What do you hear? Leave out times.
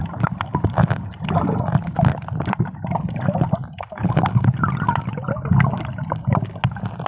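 Muffled underwater sound heard through a camera held below the surface.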